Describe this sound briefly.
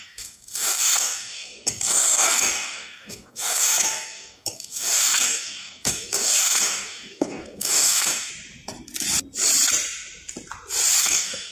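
Moulder's trowel scraping across rammed moulding sand to smooth and finish the mould surface.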